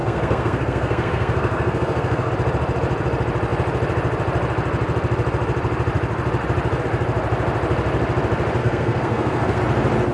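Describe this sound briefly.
New Holland 8080 combine harvester's engine running steadily at a constant speed.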